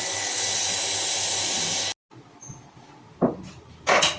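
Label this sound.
kitchenware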